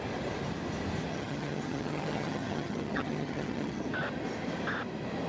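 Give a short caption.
Freight cars of a Florida East Coast Railway freight train rolling past, a loud, steady noise of steel wheels on the rails.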